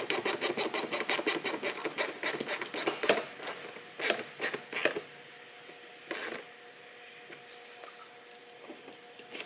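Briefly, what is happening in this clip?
Socket ratchet clicking in long runs of rapid clicks, with quieter pauses between them, as bumper bolts are driven in.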